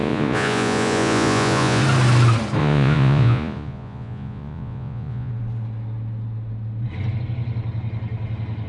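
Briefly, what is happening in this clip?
Slammed 1967 Cadillac doing a burnout and slide: the engine revs hard, rising and falling, while the rear tires squeal on asphalt.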